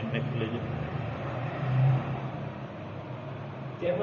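A motor vehicle's running hum, growing louder to a peak about two seconds in and then easing off, with a short spoken word at the start.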